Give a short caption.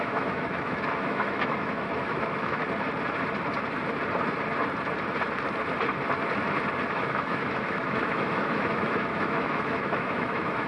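A car driving on a wet road in the rain: a steady hiss of tyres and rain, with small ticks scattered through it.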